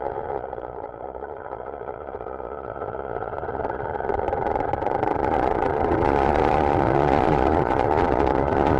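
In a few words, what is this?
motorcycle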